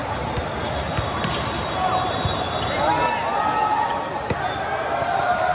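Indoor volleyball play: a few sharp hits of the ball and short squeaks of sneakers on the sport court, over the steady voice babble of a big hall full of courts.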